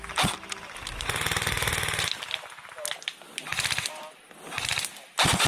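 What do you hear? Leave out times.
Airsoft electric rifles firing several full-auto bursts of rapid clicking shots.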